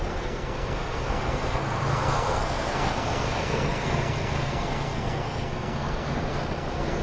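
Indian Chief Vintage V-twin motorcycle riding at road speed, its engine note buried under heavy wind noise on the helmet microphone from the raised visor. The wind noise swells briefly about two seconds in.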